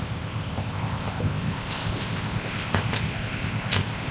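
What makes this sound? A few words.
engine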